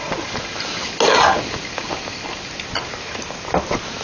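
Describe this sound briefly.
Spoon clinking against a soup bowl while soup is eaten.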